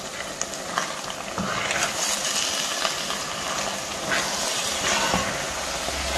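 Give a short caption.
Lamb mince with peas and red pepper sizzling in a steel pot as a wooden spoon stirs it, with scraping strokes against the pot.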